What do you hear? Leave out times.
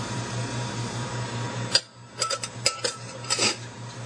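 Steady low hum from an Eppendorf 5402 refrigerated microcentrifuge standing with its cooling running and its rotor at rest.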